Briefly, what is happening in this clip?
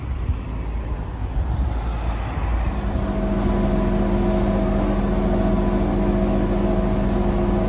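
A DB Regio diesel railcar at a station platform, its engine running with a steady hum of several held tones.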